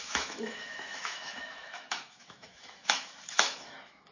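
Plastic blister packaging of a lip balm three-pack being handled and worked open by hand: crinkling with several sharp clicks and snaps, the loudest two close together near the end.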